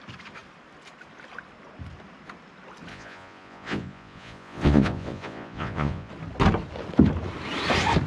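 Gear being loaded into a canoe: a few light clicks at first, then a run of knocks and thumps against the hull from about four and a half seconds in, with a brief scrape near the end.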